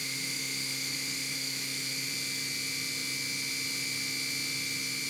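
CNC machining centre milling a pocket in hardened C45 steel (42 HRC) with a 12 mm end mill. The spindle and cut make a steady, even whine with two high tones over a low hum.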